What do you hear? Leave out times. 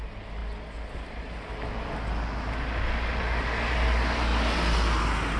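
Street traffic.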